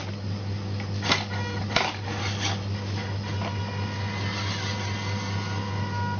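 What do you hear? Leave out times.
Small electric motor and gear drive of a WPL C24 1:16 RC crawler whining in spurts as it is driven.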